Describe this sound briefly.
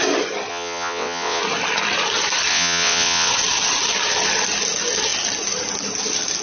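Pani puri dough discs deep-frying in hot oil.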